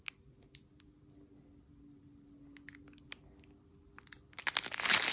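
Clear plastic packets of diamond-painting drills crinkling as they are turned over in the hand: scattered faint crackles at first, then a louder stretch of crinkling near the end.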